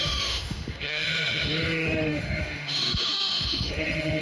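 Sheep bleating, several calls in turn a second or so apart, some high-pitched and some deeper, as from ewes and lambs in a flock.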